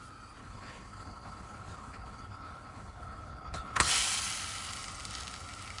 Sound effects > Objects / House appliances
Light Sizzle
sizzling in a pan. Iphone recording
Cooking, pan, stove, tortilla, water